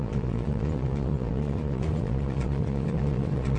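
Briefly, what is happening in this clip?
Heavy truck cab at highway cruising speed: a steady low engine drone mixed with tyre and road noise, unchanging throughout.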